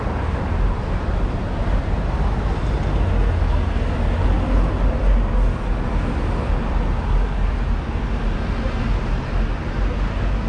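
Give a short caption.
Road traffic on a busy city-centre street: cars, taxis and buses passing, engines and tyres.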